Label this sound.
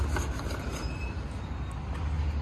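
car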